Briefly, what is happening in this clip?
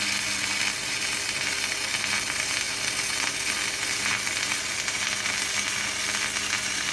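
Stick (MMA) welding arc from a Weldinger EW 140 Mini inverter set to its maximum 140 A, burning steadily with a dense crackle as two weld beads are laid.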